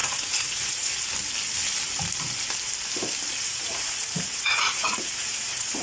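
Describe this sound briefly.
Food sizzling steadily in a frying pan on a gas stove: diced potatoes, vegetables and pasta.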